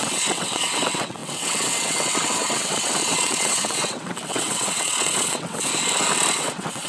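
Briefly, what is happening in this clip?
Wood lathe running while a hand-held turning tool cuts along a spinning vase-shaped blank, a continuous rough scraping hiss.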